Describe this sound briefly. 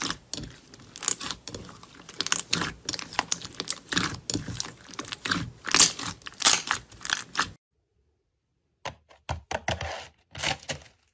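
Slime with a dried, crisp crust crackling and crunching as hands press, squeeze and break it. Dense runs of small cracks, with two short silent breaks.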